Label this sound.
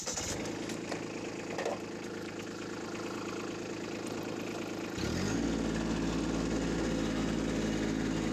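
tractor engine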